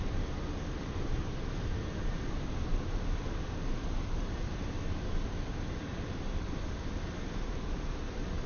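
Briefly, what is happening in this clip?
Inside an R179 subway car in motion between stations: a loud, steady rumble of wheels on rails and running gear, with faint brief squeals now and then.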